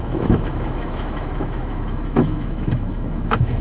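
A car's rear door being opened and a person climbing into the back seat: a few soft knocks and clicks over a low steady background hum.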